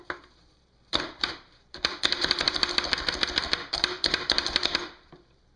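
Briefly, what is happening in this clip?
Pampered Chef food chopper's spring-loaded plunger slapped down again and again, its blades chopping an onion inside the plastic container. A few separate clacks come first.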